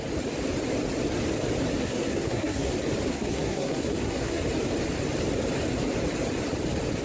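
Strong typhoon wind blowing steadily and buffeting the microphone with an irregular low rumble.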